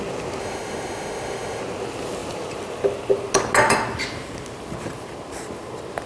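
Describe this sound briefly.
Thin wooden box bands handled in a galvanized steel trough of hot water: a handful of sharp metallic clanks and knocks against the trough.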